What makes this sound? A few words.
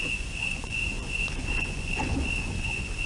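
cricket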